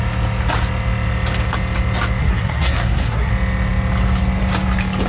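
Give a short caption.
A steady low machine hum with scattered light clicks.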